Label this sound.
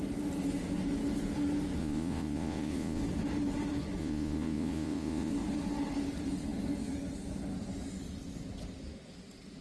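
vehicle engine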